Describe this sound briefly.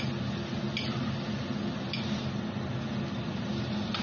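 Food being stir-fried in a steel wok over a steady low hum.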